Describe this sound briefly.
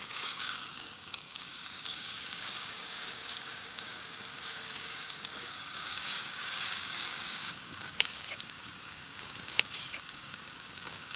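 Food frying in a hot pan.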